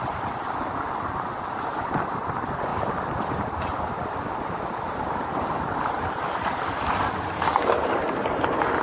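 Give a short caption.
Steady wind rushing over the microphone and road noise from a mountain bike rolling along a paved street.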